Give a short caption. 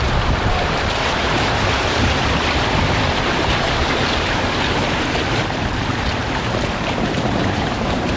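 Heavy typhoon rain and strong wind, with wind buffeting the microphone in a steady low rumble under the hiss of the rain.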